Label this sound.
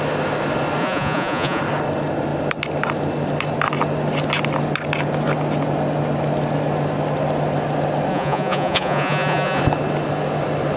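machine hum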